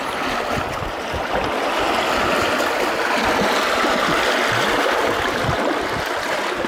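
Water running and splashing, a steady rush that starts suddenly, swells in the middle and fades out near the end.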